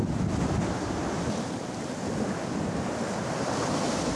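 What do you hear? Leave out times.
Choppy sea washing and breaking.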